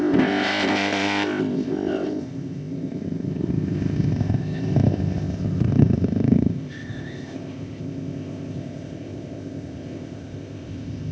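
Motorcycle engine revved hard, its pitch rising and falling back over about two seconds, then revving and running loudly until about six seconds in, when it settles to a steadier, quieter running sound.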